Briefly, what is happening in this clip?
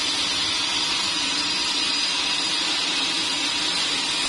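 Band sawmill blade sawing lengthwise through a large pine log: a loud, steady, unbroken sawing hiss with a faint constant whine from the running machine.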